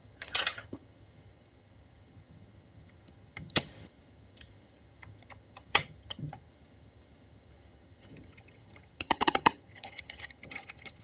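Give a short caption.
Small plastic containers being handled: scattered sharp clicks and taps of a nail polish bottle and its cap.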